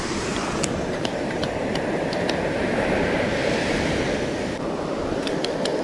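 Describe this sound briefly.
Surf washing up the beach with wind buffeting the microphone, a steady rushing noise.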